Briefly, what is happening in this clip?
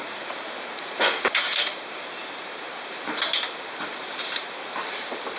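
Scattered metallic clicks and clinks of hand tools and valvetrain parts being handled while pushrods and rocker arms are fitted on a cylinder head.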